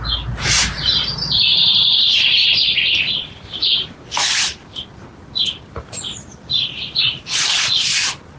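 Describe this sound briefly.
Soft brush dabs and strokes of watercolour on paper, with a bird chirping faintly in the background.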